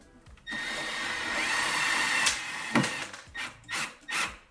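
Milwaukee M12 cordless screwdriver driving a screw into a closet rod socket: a steady motor whine for about two seconds that cuts off sharply, followed by several short sharp clicks.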